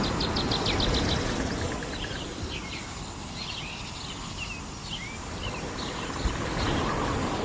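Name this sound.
birds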